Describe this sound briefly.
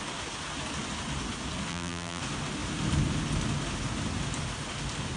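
Heavy rain falling steadily, with rolls of thunder.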